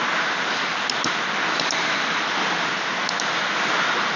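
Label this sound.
computer mouse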